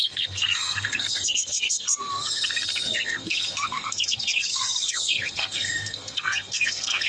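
A flock of budgerigars chattering, with many overlapping high chirps and warbling calls running on without a break.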